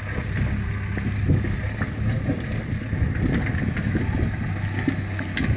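JCB backhoe loader's diesel engine running steadily with a low rumble as the machine drives and turns, with a few short knocks over it.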